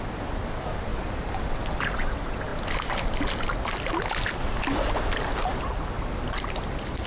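Lake water splashing and sloshing in a series of small, irregular splashes, as a hooked Arctic grayling thrashes at the surface while being brought in.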